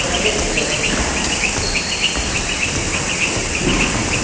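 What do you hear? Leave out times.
Speed rope whipping round in fast double-unders.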